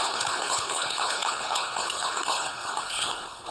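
A small crowd applauding: a dense spatter of hand claps that thins and fades out near the end.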